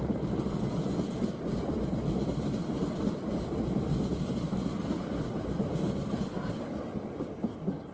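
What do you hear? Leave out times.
Southeastern electric multiple-unit train pulling out of the station.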